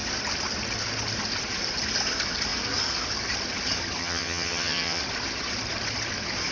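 Steady rush of moving pool water, an even hiss with no breaks.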